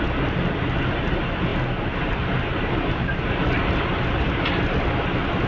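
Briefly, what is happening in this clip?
Steady low rumble from an Amtrak Superliner passenger train standing at the platform.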